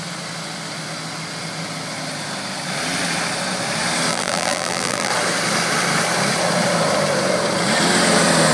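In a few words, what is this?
SUV engine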